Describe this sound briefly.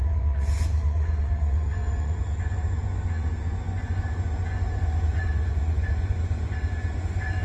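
VIA Rail F40PH-2 diesel locomotive pulling out and passing close by, its turbocharged EMD 16-cylinder two-stroke engine running under power as a loud, steady low rumble with a faint whine that slowly rises in pitch.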